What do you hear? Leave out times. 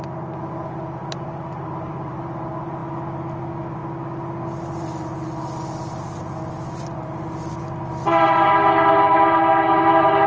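Air horn of an approaching diesel freight locomotive.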